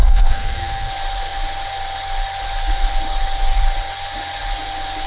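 Room tone: a steady, even hum with a single held mid-pitched tone over a low rumble, and a short low thump right at the start.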